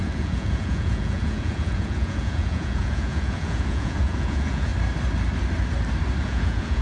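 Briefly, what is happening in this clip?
CSX freight train rolling past, a steady rumble of wheels on rail mixed with the hiss of heavy rain.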